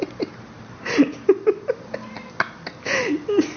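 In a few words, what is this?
cat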